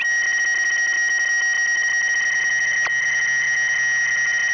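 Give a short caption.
Shortwave receiver audio from a Yaesu FT-847 on the 20-metre digital-mode segment: several steady PSK31 and RTTY data tones at once.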